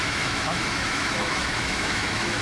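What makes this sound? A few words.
train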